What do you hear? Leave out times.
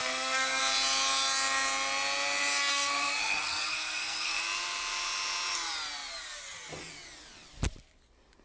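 Small handheld rotary tool running at speed with a cotton buffing wheel on a stainless steel watch case, a steady whine over the rubbing of the wheel and polishing compound on the steel.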